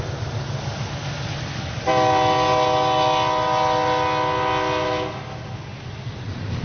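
Freight train rumbling past with steady wheel noise. A multi-chime diesel locomotive air horn sounds one long chord of about three seconds, starting about one and a half seconds in.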